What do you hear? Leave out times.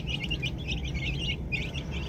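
Young chickens peeping.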